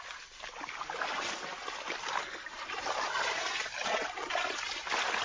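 Footsteps wading through shallow, muddy swamp water, with irregular splashing and trickling as the legs move through it.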